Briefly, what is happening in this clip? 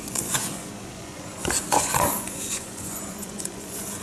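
Paper pages of a large hardcover book being turned and handled: scattered rustles and flicks of paper.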